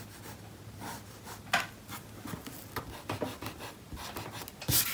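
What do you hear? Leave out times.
Mechanical pencil scratching lightly on drawing paper in short strokes.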